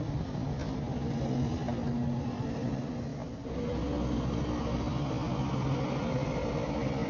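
A motor engine running steadily, with a brief dip in loudness about halfway through.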